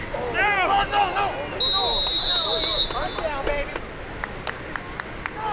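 Referee's whistle blown once, a steady shrill note lasting just over a second, blowing the play dead, amid shouting voices from the field and sideline. A few sharp clicks follow near the end.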